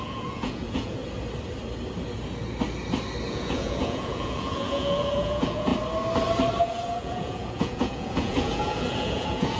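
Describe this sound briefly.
Taiwan Railways EMU3000 electric multiple unit pulling out of the station and accelerating past close by: a rumble with irregular wheel clatter over the rails, and a traction whine that climbs steadily in pitch as it gathers speed.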